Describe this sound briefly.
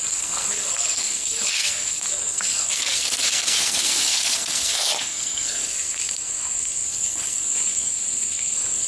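A mountain bike coming down a rooty dirt trail.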